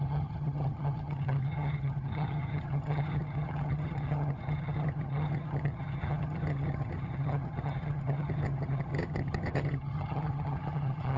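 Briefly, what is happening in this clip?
Wind rushing over a bike-mounted camera's microphone during a fast road descent.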